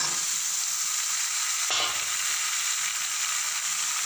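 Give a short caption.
Cubed bottle gourd going into hot oil and tomato masala in a pan and frying: a steady sizzle, with a couple of knocks.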